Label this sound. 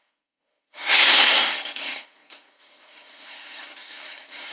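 handling noise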